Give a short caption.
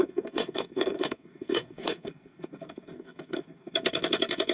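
Kitchen knife cutting a carrot on a wooden cutting board.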